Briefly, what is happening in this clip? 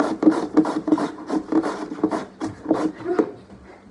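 White radish being shredded on a plastic julienne grater into a container: quick, rhythmic rasping strokes as the radish is pushed back and forth over the blades. A few scattered knocks come first.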